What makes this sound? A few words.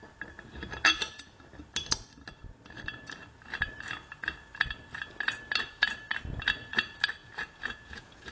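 bolt and washer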